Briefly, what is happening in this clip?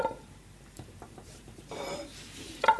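Hard chunks of cut carrot and other vegetables dropping and scraped into a black frying pan, a string of sharp clatters with a short ringing note from the pan.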